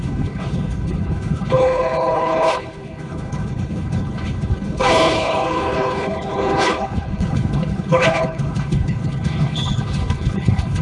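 Horn of a sugar-cane freight train sounding three blasts: one of about a second, a longer one of nearly two seconds, then a short one. Underneath is the steady low rumble of the loaded cane cars rolling past.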